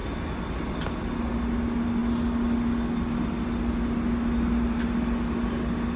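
Vintage GE diesel locomotive engine running steadily, a low rumble with a steady hum, with two faint clicks.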